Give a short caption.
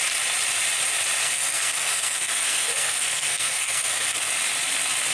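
Chopped mixed vegetables sizzling steadily as they fry in oil in a wok, with a few faint crackles.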